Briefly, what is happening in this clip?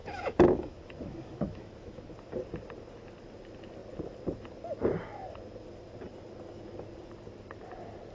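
Irregular knocks, clicks and thuds of gear being handled in a pedal kayak, with a few louder scuffling bursts.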